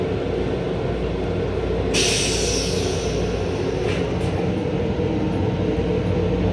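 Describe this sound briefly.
The steady rumble and hum of an M7 commuter railcar running, heard from inside its restroom. It is broken by several short, loud bursts, among them the stainless-steel toilet flushing.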